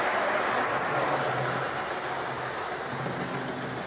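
Model railway train running: a Hornby Holden 0-4-0 tank locomotive's small electric motor whirring as it hauls seven coaches, wheels rolling over the track.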